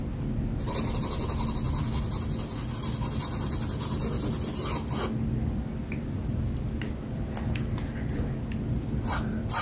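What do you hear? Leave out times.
Pencil scratching on sketchbook paper, faint.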